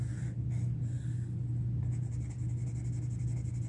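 Derwent Graphitint pencil, a tinted watersoluble graphite pencil, scratching on paper as a swatch is shaded in: a few short strokes, then quick repeated strokes from about halfway through, over a steady low hum.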